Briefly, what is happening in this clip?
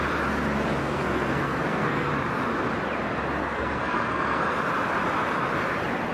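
Kumamoto City Type 0800 Bremen-type low-floor tram running along street track, a steady rolling rumble of its motors and wheels on the rails mixed with road traffic.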